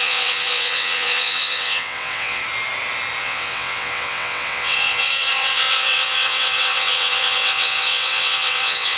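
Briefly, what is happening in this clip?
Dremel 4000 rotary tool with a porting bit grinding out and cleaning up the ports of a Chinese 80cc two-stroke bicycle-engine cylinder. It is a steady high whine with a rasping grind as the bit bears on the metal.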